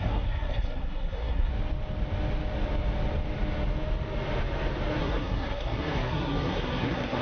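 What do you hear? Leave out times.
Claas Lexion combine harvesters driving past on the road, their diesel engines running loudly and steadily, with the engine note shifting up and down in pitch as the machines go by.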